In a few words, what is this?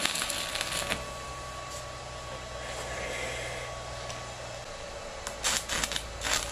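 arc welder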